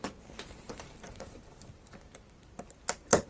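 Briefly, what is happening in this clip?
Small sharp clicks and ticks of a craft knife blade picking and prying at hardened superglue in a plastic action figure's wrist joint, a handful at uneven intervals.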